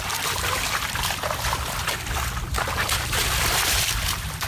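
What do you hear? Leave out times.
Water splashing and sloshing as feet wade through a shallow muddy pond and hands grope in it, with many small irregular splashes.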